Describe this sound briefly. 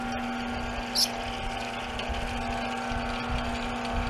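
8x12 mini metal lathe running steadily, its motor and gearing giving a constant hum-whine.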